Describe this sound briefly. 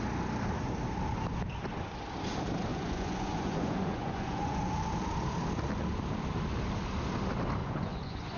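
Go-kart engine heard from on board during a race: a loud, steady rush of noise with an engine tone that rises and falls again and again as the kart accelerates and slows, with a few brief dips.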